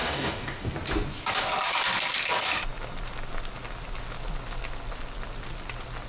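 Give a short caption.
Metal frying pan pulled out of a hot oven and set down on the gas hob's grate.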